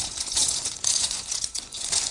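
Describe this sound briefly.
Clear plastic parts bag crinkling as it is opened and handled, an irregular crackle.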